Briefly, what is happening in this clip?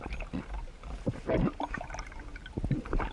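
Underwater noise heard through an action camera's waterproof housing as a freediver swims up: irregular muffled knocks and clicks over a low water rumble.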